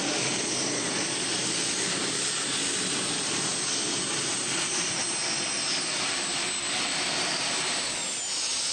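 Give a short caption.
Modified free-class pulling tractor running at full power under load as it hauls the weight-transfer sled down the track: a loud, unbroken engine noise.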